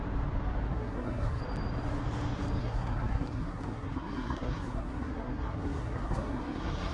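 Steady outdoor city background: a low traffic rumble with a steady hum under it, and a few faint clicks from a plastic ink bottle and marker cap being handled.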